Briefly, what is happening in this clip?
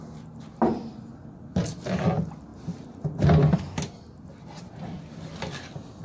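A whole golden trevally being handled and turned over on a cutting board: a string of wet knocks and rubbing noises.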